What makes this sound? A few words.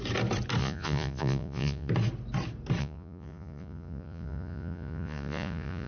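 ice chewing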